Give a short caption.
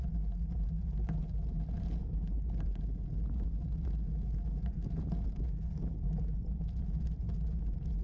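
Bicycle riding up a rough gravel track, heard through a bike-mounted camera: a steady low rumble from the tyres and the mount's vibration, with scattered small rattles and crunches of stones.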